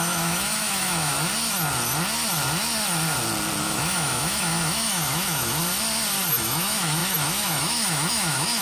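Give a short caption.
Small two-stroke nitro glow engine of an RC car running, its pitch rising and falling over and over.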